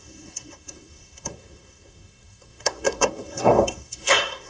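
Plastic clicks and handling noise from a fuel-line quick-connect fitting as its black release clip is pulled back and the low-pressure fuel feed line is pulled off. Faint scattered clicks give way to a cluster of clicks about three seconds in, a short rustle, and one sharper click a little later, the loudest of them.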